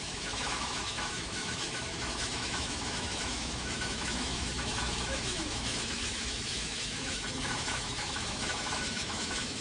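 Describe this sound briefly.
Hotteok frying in oil on a flat griddle: a steady sizzle of hot oil around the pressed dough.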